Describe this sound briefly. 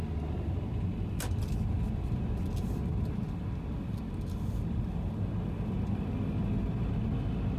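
Car driving along.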